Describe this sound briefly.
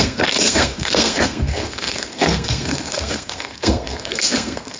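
Thick red slime being squeezed and kneaded by hand against a table, giving a dense run of irregular wet crackles and pops as air pockets in the slime burst.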